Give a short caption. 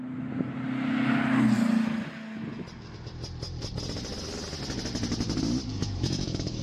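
A motor-vehicle engine revving, starting suddenly.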